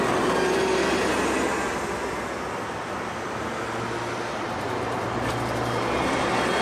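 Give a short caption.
Road traffic on a busy multi-lane city street: cars driving past one after another.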